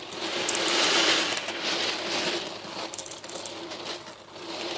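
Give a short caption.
Thousands of small metal balls rattling and clicking against one another as their tray is agitated, the chatter swelling and fading again and again, over a steady low hum.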